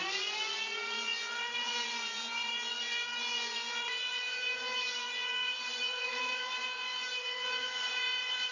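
Stanley STL630 750 W electric hand planer starting up with a quick rising whine, then running at a steady pitch as it planes the surface of a plastic cutting board.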